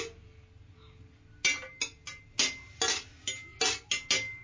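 Metal cookware clinking as rice is scraped and knocked out of a wok (kadai) into an aluminium pot. There is one clink just after the start, a short pause, then a run of about eight sharp clinks from about one and a half seconds in, some with a brief metallic ring.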